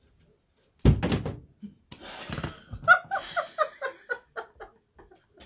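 Laughter: a loud burst of laughing about half a second in, then a run of quick, high-pitched 'ha-ha' pulses, about four a second, trailing off.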